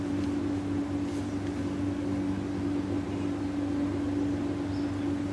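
Steady low mechanical hum holding one constant pitch.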